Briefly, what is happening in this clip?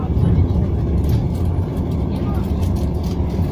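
Steady low rumble of a passenger train running at speed, heard from inside the carriage, with scattered faint clicks and knocks from the running gear.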